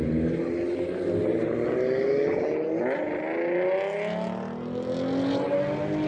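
A car engine revving hard, its pitch climbing, dipping about two and a half seconds in, climbing again and then falling away near the end.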